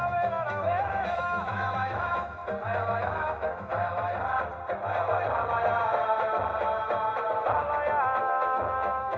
R. Anastácio, Cachoeira - BA, 44300-000, Brasil - Carro do ovo - egg car
Sábado de feira, carro do ovo parado no Beco da Morte.
Market place at Saturday, egg cart stopped at the Beco da Morte.